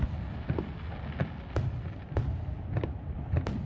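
Aerial firework shells bursting: a run of sharp bangs, about seven in four seconds and unevenly spaced, over a low rumble.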